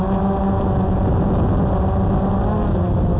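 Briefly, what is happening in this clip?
Blade QX2 AP quadcopter's motors and propellers whining steadily under heavy wind rumble on the onboard microphone.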